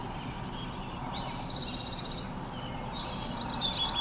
Soundscapes > Nature
Early morning birds singing peacefully before the sun comes up! Sound was recorded on a iPhone14 pro max with a TX wireless mic.